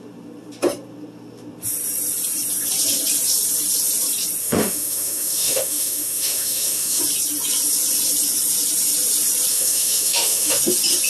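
Kitchen tap turned on about one and a half seconds in, water running steadily into the sink, with a few knocks and clunks of things being handled in it, the loudest about four seconds in.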